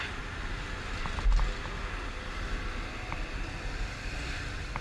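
Motorcycle running at low speed with a steady low rumble, and one loud low thump about one and a half seconds in.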